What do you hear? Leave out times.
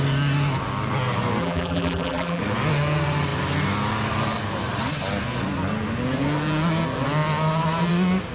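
Several motocross bikes racing, their engines revving up and dropping in pitch again and again as the riders shift and work the throttle.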